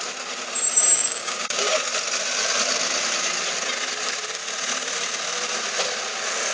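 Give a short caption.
Lamborghini Aventador's 6.5-litre V12 running at idle.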